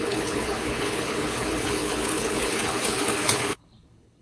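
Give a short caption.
Steady rush of running water.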